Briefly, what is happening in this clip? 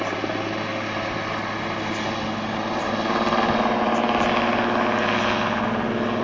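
Helicopter flying low overhead.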